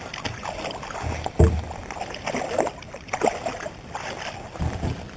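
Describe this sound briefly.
A hooked smallmouth bass splashing as it is scooped up in a landing net at the side of a small boat. Several knocks sound against the boat.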